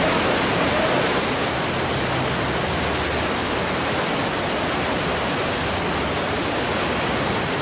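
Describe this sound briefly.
Steady rushing of whitewater rapids.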